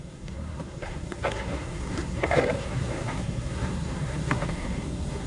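A few scattered light plastic clicks and taps as an iPad in its case is pressed and seated into a rubbery tabletop holder, over a steady low hum.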